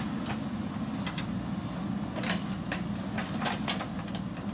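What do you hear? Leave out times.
JCB 3DX backhoe loader's diesel engine running under hydraulic load as the backhoe bucket digs into hillside earth, with scattered knocks and clatters of stones and soil.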